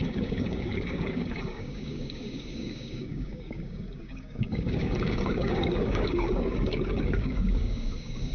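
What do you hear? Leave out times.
Scuba diver breathing underwater through a regulator.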